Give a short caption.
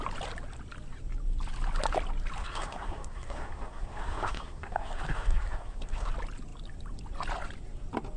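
Shallow muddy water splashing and sloshing in irregular bursts as a person wades and gropes through it with his hands and legs.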